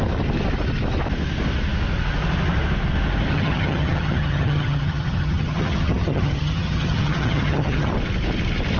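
A wooden passenger boat's engine running steadily under way, a constant low drone, with wind and water noise over it as the boat crosses choppy sea.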